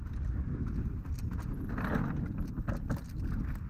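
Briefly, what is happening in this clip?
Downhill mountain bike ridden fast over dirt trail: a steady low rumble of wind on the action camera's microphone and tyres rolling, broken by short rattles and scrapes of the bike over rough ground.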